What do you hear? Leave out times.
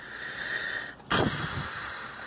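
Light, irregular clicks from a Rockit 99 delid tool as its screw is turned against a 7700K's heat spreader.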